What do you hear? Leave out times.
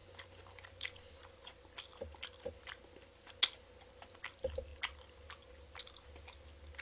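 A man chewing and biting fried chicken: irregular small crunches and wet mouth clicks.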